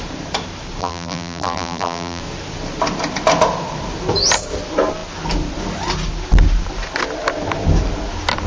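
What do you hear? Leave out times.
1955 Hävemeier & Sander lift car travelling in its shaft: a steady low hum with irregular clicks, knocks and rattles.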